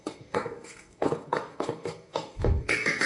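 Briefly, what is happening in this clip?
Metal spoon scraping and clinking against a stainless steel bowl while stirring dry flour, in quick irregular strokes.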